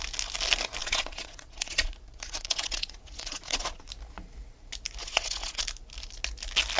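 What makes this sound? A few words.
card pack wrapper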